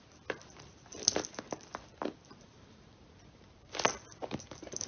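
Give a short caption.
A cat wrestling and kicking a fabric octopus toy on a rug.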